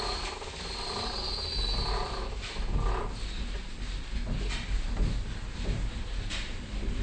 Walking up the wooden staircase to the first floor of the historic mil. The sound of the mechanic that opens the inner water gates to operate the water wheel followed by the sounds of the activated mill mechanic inside the mill.
Enscherange, Rackesmillen, Mühlenmechanik
Das heraufgehen in den ersten Stock dr historischen Mühle auf der hölzernen Treppe. Dann das Geräusch der Mechanik die die inneren Schleusentore zum Antrieb des Mühlenrades öffnet, gefolgt von den Klängen der inneren Mühlenmechaniken.
Les pas dans l’escalier en bois qui mène au premier étage du moulin historique. Le bruit du mécanisme qui ouvre les portes internes pour mettre en marche la roue à aubes suivi du bruit du mécanisme du moulin en action à l’intérieur du moulin.
Enscherange, Luxembourg, 23 September, 20:35